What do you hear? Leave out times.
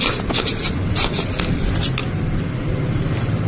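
Metal spoon scraping and crunching through crushed ice in a bowl, with many irregular sharp crunches.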